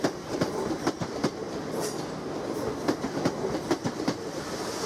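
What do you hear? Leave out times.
Class 377 Electrostar electric multiple unit running into the platform on a curve, growing louder as it draws alongside: wheels clicking over rail joints, with a high wheel squeal coming and going.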